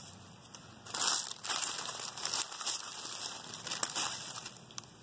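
Tissue paper and gift wrapping crinkling in several short bursts as gift items are handled and moved about.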